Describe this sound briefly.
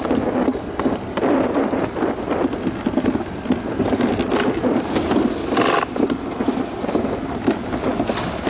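Alpine-slide sled running down a fiberglass chute: a steady rough rumble and rattle from the sled riding the track.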